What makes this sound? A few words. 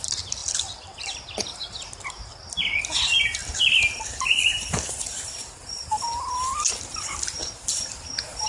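bird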